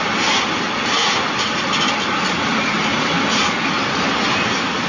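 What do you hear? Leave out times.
Container freight train's wagons rolling past at steady speed: a continuous noise of steel wheels on rail.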